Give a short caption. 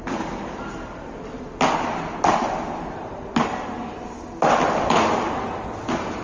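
Beach tennis paddles striking the ball in a rally: a string of sharp pocks, about seven of them, irregularly spaced, each ringing briefly in a large echoing hall.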